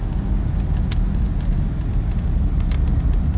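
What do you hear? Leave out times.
Ford Escort Mk3's 1.6-litre four-cylinder engine on twin Weber 40 DCNF carburettors, heard from inside the cabin, running under load while the car is driven.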